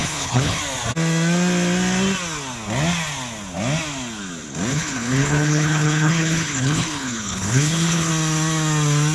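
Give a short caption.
Chainsaw cutting up downed tree trunks.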